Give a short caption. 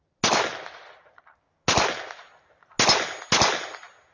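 Five shots from a GSG 1911-22 semi-automatic pistol in .22 LR, fired at an uneven pace that empties the magazine, each trailing off in a short echo; two come in quick succession. A few faint clicks come before the first shot.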